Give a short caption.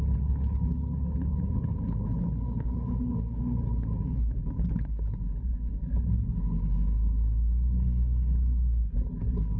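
Can-Am Outlander 650 ATV's V-twin engine running as the quad is ridden over rough, grassy ground, with a heavy low rumble and a steady whine throughout.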